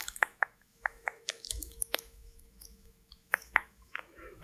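Close-miked ASMR mouth sounds: a run of small, sharp, irregular clicks and pops, with a faint steady hum in the middle stretch.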